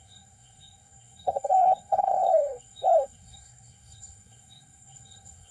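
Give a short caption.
Spotted dove (tekukur) cooing.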